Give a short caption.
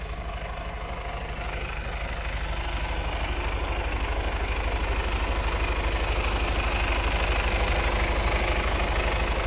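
Mercedes-Benz Actros 1843 truck's diesel engine idling steadily.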